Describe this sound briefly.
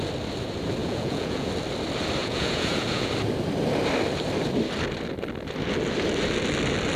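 Wind rushing over the microphone in flight under a paragliding miniwing, a steady roar of airflow that swells and eases with the changing airspeed.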